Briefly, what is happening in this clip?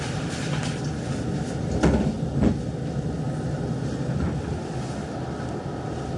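Hanshin 5500-series commuter train heard from inside the car as it comes to a stop at a platform.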